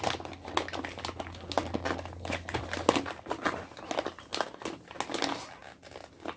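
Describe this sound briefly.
Food packet crinkling and rustling as it is handled, in many small irregular crackles.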